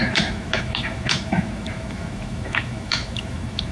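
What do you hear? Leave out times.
Scattered faint, sharp clicks and ticks.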